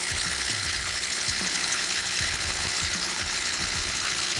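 A machine's engine idling steadily, with a faint high hiss over it and a slight rise in level near the end.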